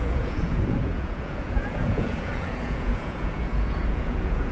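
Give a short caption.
Busy city street ambience: a steady low traffic rumble with people talking nearby.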